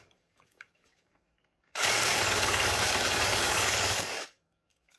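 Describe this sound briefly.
Small electric reciprocating saw running steadily as its blade cuts through the steel end of a microwave magnetron's copper resonant cavity held in a vise.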